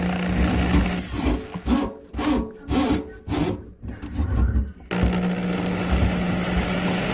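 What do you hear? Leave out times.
Handheld electric drum drain auger (General Wire Super-Vee) spinning its cable into a kitchen sink drain line clogged with food grease. The motor runs in short on-off bursts on the trigger.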